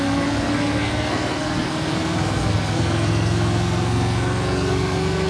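Spin dryer of a Sharp 6.5 kg twin-tub washing machine running through its spin cycle: a steady motor hum with a whine that rises slowly in pitch.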